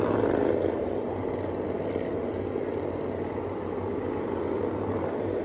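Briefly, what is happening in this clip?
Short-track race cars running laps on an asphalt oval, a pack of engines passing the catch fence.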